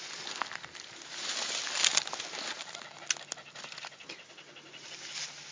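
A dog panting, soft and quick, with a few sharp clicks.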